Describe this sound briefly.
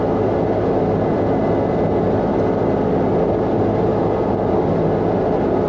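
Combine harvester running steadily while cutting wheat: a constant engine and machinery drone with a faint high whine over it.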